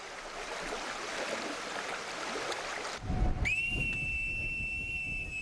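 A boatswain's pipe sounding one long, steady high whistle from a little past halfway, after a low thump; before it only a faint hiss of harbour air.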